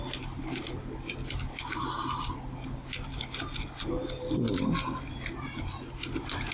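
Computer keyboard keys tapped slowly and unevenly while a short phrase is typed, giving faint scattered clicks. A brief low sound comes about four and a half seconds in.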